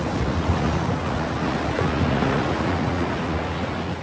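Steady background hiss with no distinct sounds in it.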